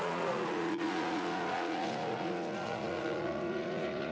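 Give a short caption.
Two drag cars, a '63 Chevy Nova and an '87 Pontiac Fiero, launching off the line and running down the strip.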